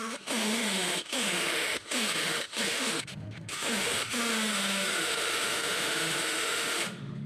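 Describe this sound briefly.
Mailtank 32V brushed-motor cordless hammer drill boring into a concrete wall with a 10 mm masonry bit.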